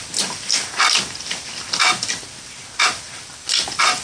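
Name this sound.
lip smacking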